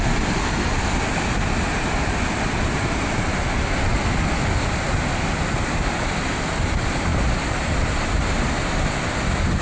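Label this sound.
floodwater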